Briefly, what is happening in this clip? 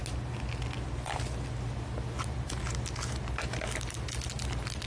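Foil blind-bag packaging crinkling and being torn open by hand, in irregular sharp crackles. A steady low hum runs underneath.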